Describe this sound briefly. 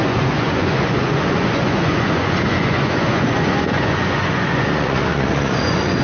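Passenger train coaches rolling slowly along the track during shunting: a steady rumble with a low hum underneath.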